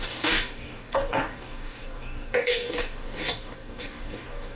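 Metal canning lid and ring clinking against a glass mason jar of milk as they are fitted and screwed on: several short, light clinks and taps, a second or less apart.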